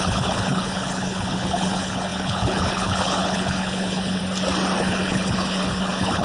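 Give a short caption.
Small waves lapping at the shore, with wind buffeting the microphone in uneven gusts over a steady low hum.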